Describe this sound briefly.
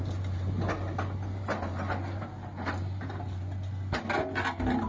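JCB 380 tracked excavator's diesel engine running steadily under load, a constant low drone, while its steel bucket pushes and scrapes a marble block over sandy ground with repeated scrapes and knocks of stone and metal.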